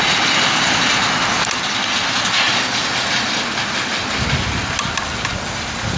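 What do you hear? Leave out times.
Freight train coal cars rolling past on the track.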